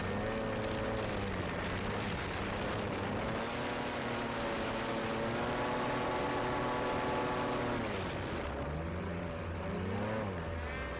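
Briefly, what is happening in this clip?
Racing hovercraft engine running hard under a steady rush of noise. Its pitch holds high.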